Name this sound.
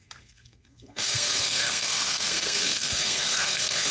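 faucet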